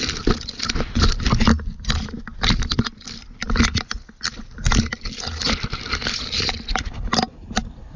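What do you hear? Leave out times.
Camera worn by a Border Collie jostling and rubbing as the dog moves fast over the forest floor: dense, irregular knocks, scuffs and rustles of moss, leaves and twigs against the camera.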